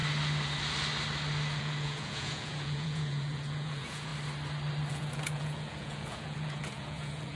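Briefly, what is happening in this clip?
A steady low engine hum holding one pitch.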